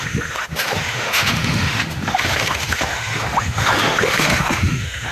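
Shallow seawater sloshing and splashing in small bursts as fish are rinsed by hand on a plate held in the water.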